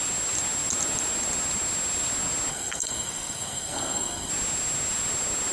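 Sparse, faint metallic clicks of a pick and tension wrench working the pins of a small 7-pin tubular brass padlock, with one sharp, louder click near the end as the plug turns and the lock opens.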